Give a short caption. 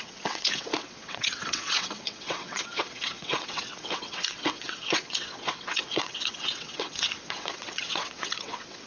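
Close-up chewing and crunching of fried quail: crisp skin and bone cracking between the teeth in rapid, irregular crackles.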